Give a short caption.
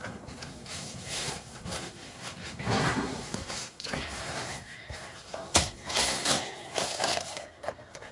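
Irregular crinkling and rustling with light knocks as a canvas of wet acrylic paint is spun on a turntable.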